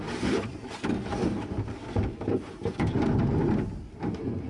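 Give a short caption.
Thin plastic wall panel of a motorhome shower cubicle being bent and peeled away from its glue.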